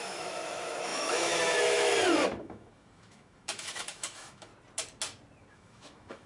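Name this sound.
cordless drill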